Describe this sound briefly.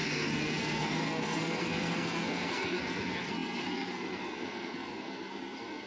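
Polregio electric multiple unit pulling out of the station.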